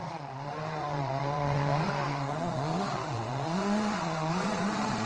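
Two-stroke gas chainsaw cutting through a log, its engine pitch rising and falling as the chain bites and eases off under load.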